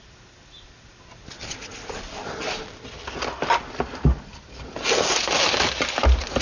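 Crinkling and rustling as parts are handled on a workbench, with three dull knocks from about halfway in, the loudest near the end, as the engine's crankcase cover is picked up.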